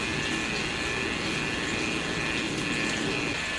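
Steady background noise: an even hiss and low hum with a few faint steady high tones, and no distinct events.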